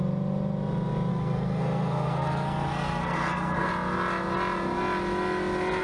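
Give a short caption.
Shelby GT500's supercharged V8 accelerating hard.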